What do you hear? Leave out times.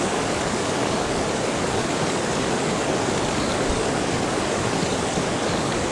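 Waterfall: water pouring over rock ledges in a steady, unchanging rush.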